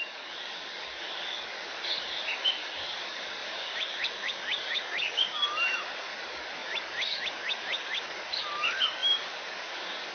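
Birds calling over a steady rushing noise. Twice, about three and a half and about six and a half seconds in, a bird gives a quick run of about six rising whistled notes, followed each time by a single rising-then-falling whistle, with short chirps scattered throughout.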